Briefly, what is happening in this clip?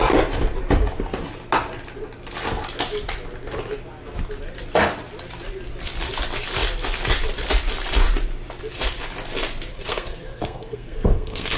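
Basketball card pack wrappers being torn open and crinkled by hand.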